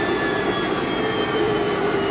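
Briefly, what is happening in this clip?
A machine's steady whining hum, with several tones sounding together.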